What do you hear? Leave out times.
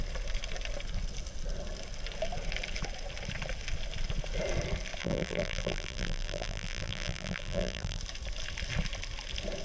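Sea water heard through a camera just below the surface.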